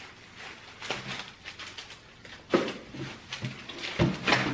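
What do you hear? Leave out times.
Thin plastic bin bags rustling and crinkling as full rubbish bags are lifted out of a pull-out kitchen waste bin, with a number of knocks and thuds from the plastic bin inserts and the drawer.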